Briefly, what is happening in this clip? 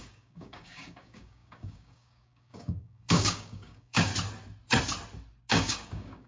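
Pneumatic stapler firing staples through plywood paneling into wood framing.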